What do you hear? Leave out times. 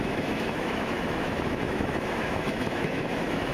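R32 subway train running through an underground tunnel: a steady, loud rumble and clatter of wheels on the rails.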